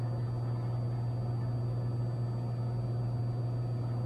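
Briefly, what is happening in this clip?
Cessna 182's piston engine and propeller droning steadily in flight, heard inside the cabin: a deep, even hum with no change in power.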